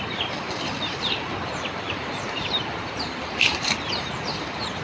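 Pruning shears snap shut once, sharply, about three and a half seconds in, cutting a rootstock sucker from below the graft of a young grafted tree, with a fainter click just after. Birds chirp throughout.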